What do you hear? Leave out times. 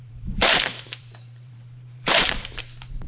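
Suppressed rifle shots from a .308 rifle fitted with a prototype .30-calibre suppressor.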